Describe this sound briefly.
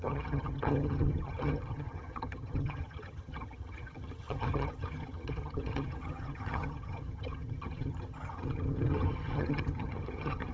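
Water rushing and splashing along the hull of a Laser sailing dinghy under way, picked up close by a deck-mounted camera, with a low rumble and scattered knocks that come and go irregularly.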